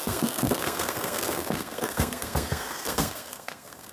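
Plastic bag crinkling and rustling, with foam packing rubbing, as a boxed 3D printer is pulled up out of its carton by the bag; irregular crackles that die away near the end.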